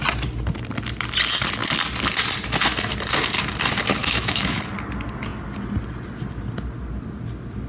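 Foil wrapper of a hockey card pack being torn open and crinkled, a dense crackling from about half a second in until about four and a half seconds in. After that it falls to faint handling.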